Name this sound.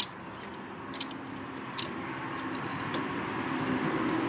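pliers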